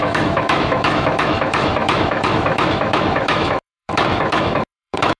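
Power hammer's ram striking a red-hot steel bar on its anvil die in a steady run of blows, about four a second, over the machine's running noise. From a little past three seconds in, the sound cuts out abruptly and comes back several times.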